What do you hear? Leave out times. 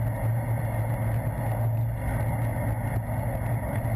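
Steady, muffled ride noise picked up by a handlebar-mounted GoPro Hero 2 inside its sealed housing as a bicycle rolls along wet city streets: road and handlebar vibration with a constant low hum, and traffic blended in.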